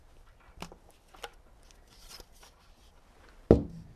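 Hands taking apart an Amazon Echo (2nd generation) smart speaker: faint rustles and light clicks as the fabric sleeve is slid off the plastic speaker body. About three and a half seconds in there is one sharp knock as a part is set down on the wooden workbench, and a smaller one just before the end.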